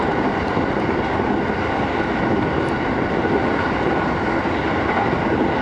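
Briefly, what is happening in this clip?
Running noise inside a Keiyo Line E233-series electric train at speed: a steady rumble of wheels on rails, with steady high whining tones from the traction motors.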